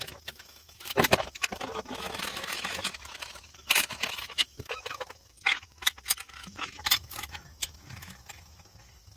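Scattered clicks, knocks and metallic clinks of hand tools and suspension parts being handled while a coilover is bolted into a car's front strut position.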